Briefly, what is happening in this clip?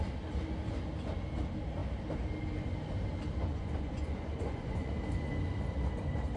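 Chicago 'L' Red Line rapid-transit train running.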